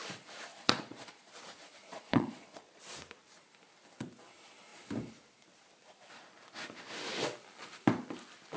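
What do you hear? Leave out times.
Nike Air Max 2013 sneakers stepping and shifting on a hardwood floor: irregular soft knocks and scuffs of the rubber soles, with a few sharper taps.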